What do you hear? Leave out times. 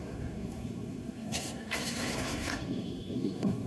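Steel spoon scraping and clinking against stainless steel vessels as thick, coarsely ground coconut chutney is scooped out, in several short bouts with a sharp click or two.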